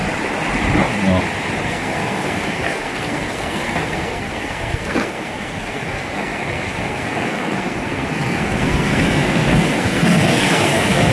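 Sea waves washing against shoreline rocks, with wind on the microphone; a couple of faint knocks about half a second in and again about four and a half seconds in.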